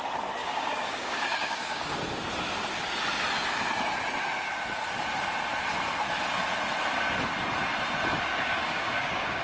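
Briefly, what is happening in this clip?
Locomotive-hauled container freight train passing.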